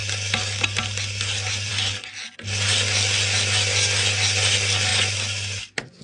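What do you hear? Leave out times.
Pfaff sewing machine electric motor running on its first test with a newly fitted direction-reversing cam switch: a steady hum with a whirring rush.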